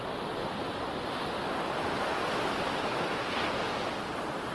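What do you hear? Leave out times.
Ocean surf: waves breaking and washing up a sandy beach in a steady rush.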